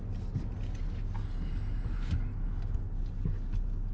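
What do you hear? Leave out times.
Car engine and road noise heard from inside the cabin: a steady low rumble, with a few faint clicks.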